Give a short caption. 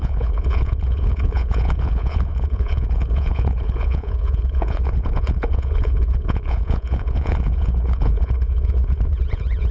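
Steady wind rumble on an action camera's microphone, with the rattle and knocks of a mountain bike rolling over a rocky dirt trail.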